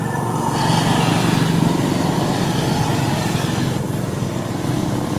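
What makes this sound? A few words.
engine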